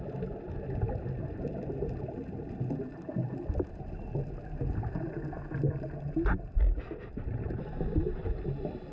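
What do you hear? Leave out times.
Muffled underwater noise picked up by a camera held below the surface: water sloshing and gurgling that swells and fades, with a few sharp clicks.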